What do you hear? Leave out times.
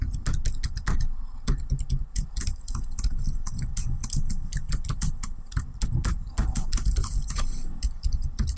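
Laptop keyboard typing.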